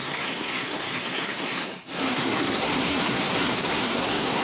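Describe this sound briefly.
Heidelberg GTO sheet-fed offset press running, its feeder and rollers clattering in a fast, even machine rhythm.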